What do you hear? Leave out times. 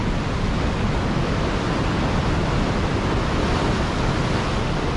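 Ocean surf breaking along the shore: a steady, even wash of noise with no single wave standing out, with some wind on the microphone.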